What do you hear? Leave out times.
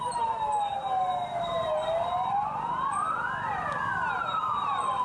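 Several police sirens sounding together, overlapping.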